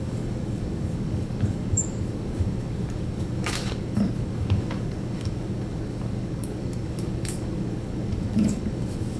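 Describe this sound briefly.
Scattered light clicks and taps as carbon-fibre drone frame plates and a hex screwdriver are handled on a silicone work mat while the frame's screws are fastened, over a low steady hum.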